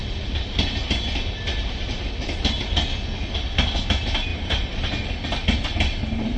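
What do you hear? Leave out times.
Passenger train of LHB coaches running past: a steady rumble of wheels on rail with a continuous run of clicks as the wheels cross rail joints.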